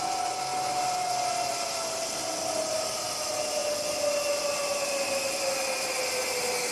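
Zip line trolley running down the steel cable toward the landing platform: a whine that slowly falls in pitch over a steady hiss.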